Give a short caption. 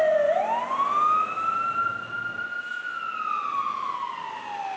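Fire truck siren wailing.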